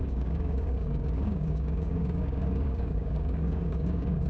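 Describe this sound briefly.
Polaris Pro XP side-by-side's engine running steadily as it drives along a trail.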